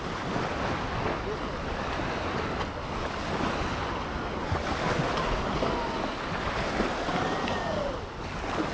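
Beach ambience: a steady wash of small waves on the shore mixed with wind buffeting the microphone, with faint distant voices of beachgoers.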